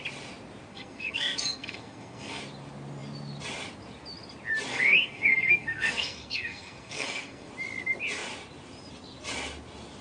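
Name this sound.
scythe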